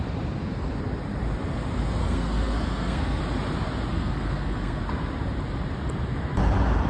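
Street traffic noise: a steady hum of cars on a city road, with a low rumble of wind on the microphone. The noise suddenly gets louder near the end.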